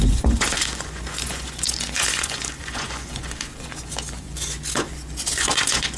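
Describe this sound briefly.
Blocks of dyed gym chalk crunching and crumbling.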